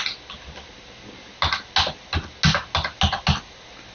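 Computer keyboard typing: a quick run of about ten keystrokes starting about one and a half seconds in.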